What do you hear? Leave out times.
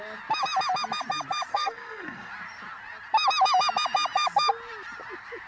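Geese calling as a flock comes in.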